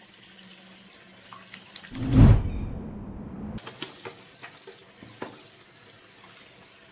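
Tap water running steadily into a ceramic washbasin. About two seconds in, a loud deep whoosh swells and fades, and a few light clicks follow.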